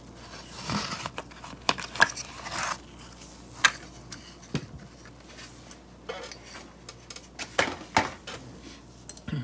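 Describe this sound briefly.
A cardboard tool box being opened by hand and a chrome steel ratchet slid out of it: cardboard rustling and scraping, broken by sharp clicks and taps as the box and tool are handled.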